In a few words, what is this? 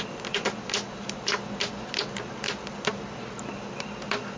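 rubber band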